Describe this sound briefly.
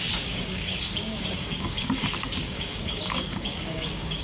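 Insects keeping up a steady high-pitched drone.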